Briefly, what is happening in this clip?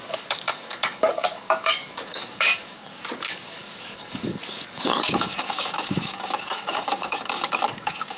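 A metal paint can being opened, with a few clicks and taps.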